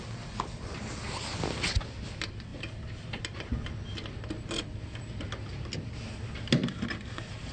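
Handling noise and footsteps from a walking, hand-held camera, heard as scattered light clicks and knocks over a steady low hum, with one louder knock about six and a half seconds in. The sound cuts off abruptly just before the end.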